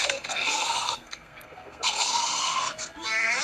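Breathy, strained vocal noises of a character tasting something foul, with a short lull in the middle and a rising vocal glide near the end.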